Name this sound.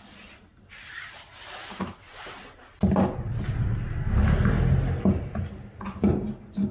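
bar clamp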